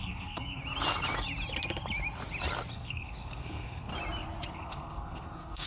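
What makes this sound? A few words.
plastic packaging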